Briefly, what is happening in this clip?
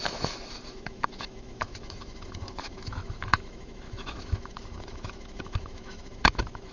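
LS-E clearomizer's coil fired dry, its cotton-gauze wick crackling and sizzling as it scorches. There is a fast, even pulsing crackle, with three sharp clicks.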